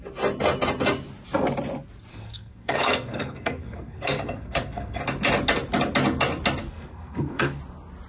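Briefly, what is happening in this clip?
Knocks and clicks of metal parts being handled as chrome feet are fitted to a stainless-steel appliance base.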